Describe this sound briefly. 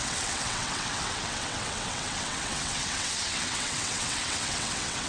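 Traffic on a wet city street in the rain.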